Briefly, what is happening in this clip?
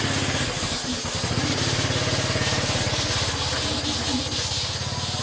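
A small engine idling: a loud, steady low drone with a fast, even pulse.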